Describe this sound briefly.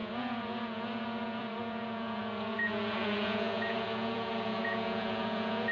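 Small foldable quadcopter drone hovering overhead.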